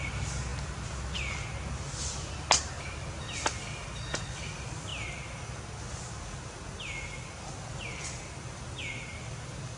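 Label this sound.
bird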